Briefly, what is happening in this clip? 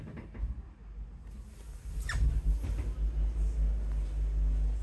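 Scania N230UD double-decker bus's five-cylinder diesel engine heard from the upper deck.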